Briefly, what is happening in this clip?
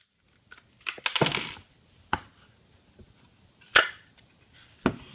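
Cordless power driver sinking a wood screw into hardwood.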